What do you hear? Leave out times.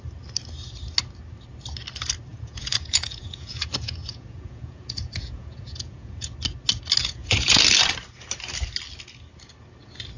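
Die-cast Hot Wheels cars clinking and clicking against each other and the cardboard as they are picked out of a box, in scattered short bursts with quiet gaps.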